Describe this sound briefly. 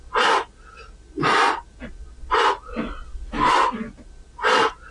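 A man breathing hard through a clubbell workout.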